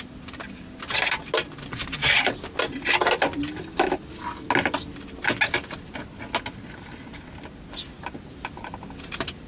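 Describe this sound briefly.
Hand work on a wooden cabinet door glue-up: a run of wooden knocks and clicks.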